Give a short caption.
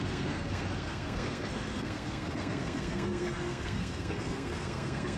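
Freight cars of a long freight train rolling past: tank cars and covered hoppers giving a steady rumble of wheels on rail, with a clickety-clack as the wheels cross the rail joints.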